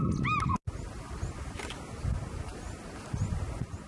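A bird gives a few loud, clear yelping calls, arched in pitch, over a low rumble; they are cut off abruptly less than a second in. After that only a quiet outdoor background remains, with faint high chirps and a few soft low thumps.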